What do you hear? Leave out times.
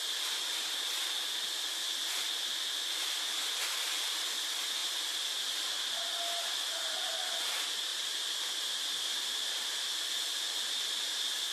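Steady background hiss with a faint high-pitched whine running through it.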